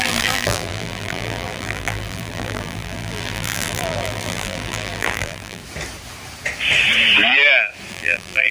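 Indistinct voices over a steady low rumble from a structure fire, with a couple of sharp pops from the burning wood in the middle. A loud voice cuts in about six and a half seconds in.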